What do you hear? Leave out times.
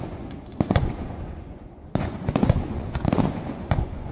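Fireworks display.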